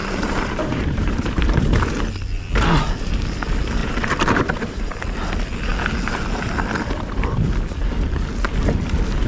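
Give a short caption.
Canyon Spectral 29 mountain bike riding fast down a dry, leaf-strewn dirt singletrack. Tyres roll over the dirt while the chain and frame rattle irregularly over bumps, and wind rumbles on the chest-mounted camera.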